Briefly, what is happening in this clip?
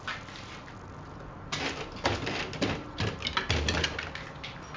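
Large poodle eating at an open window sill.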